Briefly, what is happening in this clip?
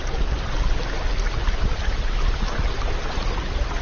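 Steady rushing water ambience with a low rumble underneath.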